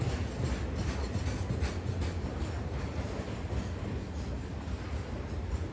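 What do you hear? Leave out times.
Freight wagons loaded with steel coils rolling past on the track: a steady rumble and clatter of wheels on rail.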